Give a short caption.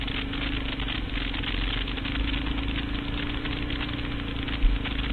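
Motorcycle engine running steadily while riding, heard faintly.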